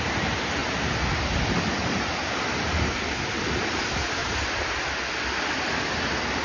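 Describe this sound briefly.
Steady rushing of a river flowing through the town, an even hiss-like noise with some irregular low rumbling mixed in.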